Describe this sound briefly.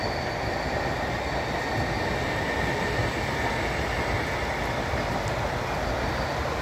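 Slovenian Railways Stadler FLIRT electric multiple units moving through the station: the electric traction drive whines in slowly rising, gliding tones over the steady rumble of wheels on rail.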